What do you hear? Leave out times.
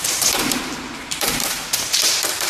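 Airsoft guns firing.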